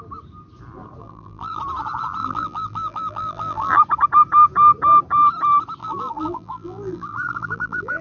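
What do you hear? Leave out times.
Zebra dove (perkutut) cooing: repeated phrases of rapid, staccato pulsed coos with short pauses between them.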